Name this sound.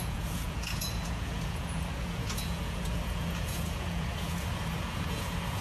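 engine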